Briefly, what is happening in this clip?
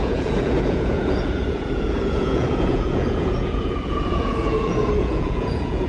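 New York City subway train pulling into an underground station, with a steady rumble of wheels on rail. An electric whine falls slowly in pitch as the train brakes.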